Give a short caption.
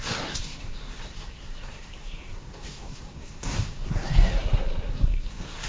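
Handling noise close to a body-worn camera: rustling and knocks of gear and clothing.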